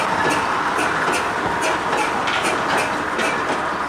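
Steam traction engine running while standing still: a steady hiss of steam with evenly spaced beats from the engine, about two to three a second.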